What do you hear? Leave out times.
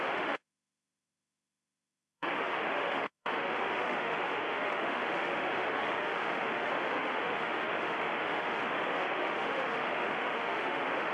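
Icom IC-746PRO receiver hissing with FM static on the ISS downlink frequency, with no voice on the channel.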